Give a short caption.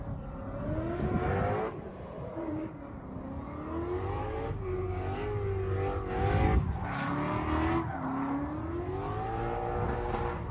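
Car engine revving hard, its pitch climbing and dropping again several times.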